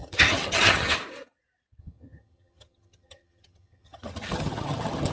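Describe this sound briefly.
Domestic pigeons cooing among handling noise.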